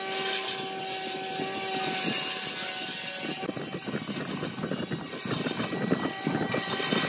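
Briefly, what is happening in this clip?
Bandsaw running, its blade cutting notches into a wooden ring.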